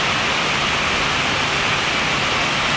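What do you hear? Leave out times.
Steady rushing noise with a low, even hum from running barn equipment, unchanging throughout.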